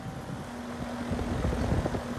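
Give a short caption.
Lennox 14HPX heat pump outdoor unit running.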